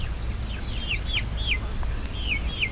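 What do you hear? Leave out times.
Songbirds singing: runs of quick, downward-slurred chirps, repeated on and off, with a faint low rumble underneath.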